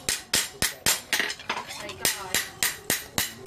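Hand hammer striking a leaf-spring steel billhook blade on a steel anvil block while it is forged into shape: sharp metallic strikes about four a second, pausing for about a second midway before the strikes resume.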